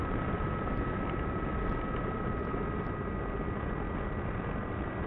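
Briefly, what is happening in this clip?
Electric motor of an FMS Stuka RC model plane whining over heavy rumble from wind and vibration on the onboard camera.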